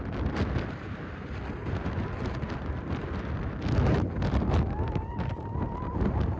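Strong mountain wind buffeting the phone's microphone in gusts, with a heavy gust about four seconds in. A thin high tone holds for about a second near the end.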